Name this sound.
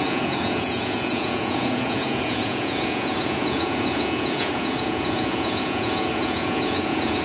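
film machine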